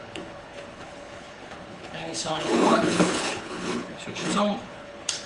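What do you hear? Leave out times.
Bench handling noise: a crimped spade connector pushed onto a lead-acid battery terminal.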